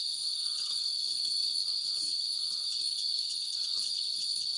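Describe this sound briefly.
Hundreds of Japanese fūrin wind chimes tinkling irregularly in the breeze over a loud, steady drone of summer cicadas.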